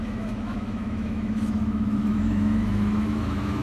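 An engine or motor running steadily with a low hum, growing a little louder one and a half to two and a half seconds in.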